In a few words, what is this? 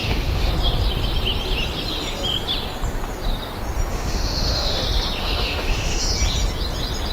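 bird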